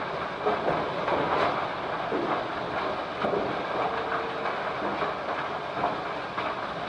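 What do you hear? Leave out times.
Industrial wood crusher running and shredding waste building formwork boards: a dense, steady machine noise.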